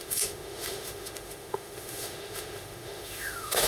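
Hands handling a pen and small fittings: a few soft clicks and rustles, with a sharper snap near the end.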